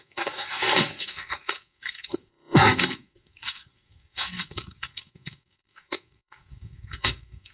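Crunching and rustling of someone moving through dry leaves and undergrowth, with one sharp knock about two and a half seconds in, then only scattered faint clicks.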